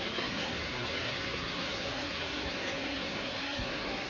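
Steady hiss of fan noise with a faint low hum, picked up by a microphone on top of a monitor. There are a few faint low bumps.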